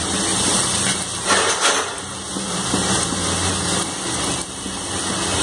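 Green chilli, ginger and garlic paste sizzling in oil in an aluminium kadai on a gas burner, frying until its raw smell is gone: a steady hiss with a low hum beneath.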